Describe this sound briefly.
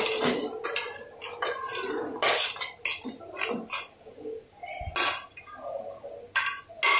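Steel spoon scraping and clinking against a stainless steel plate and saucepan rim as grated jaggery is scraped off into the pan.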